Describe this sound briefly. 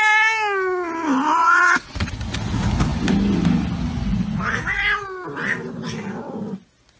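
Cat yowling: one long wavering call.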